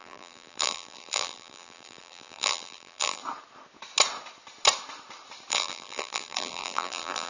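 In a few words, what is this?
paintball marker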